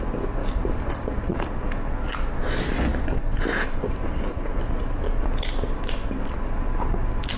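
A person chewing and biting soft food, with wet mouth clicks and smacks scattered throughout and a busier stretch of chewing near the middle.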